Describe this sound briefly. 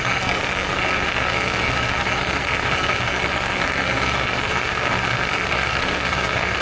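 Open-cockpit biplane in flight: its piston engine drones steadily under a rush of wind from the slipstream.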